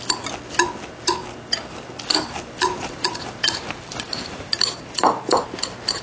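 Wire whisk mashing baked potato pulp in a glass bowl, its wires clicking against the glass about twice a second, with two duller knocks about four and a half seconds in.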